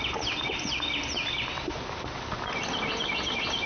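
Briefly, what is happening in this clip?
Songbirds singing in woodland.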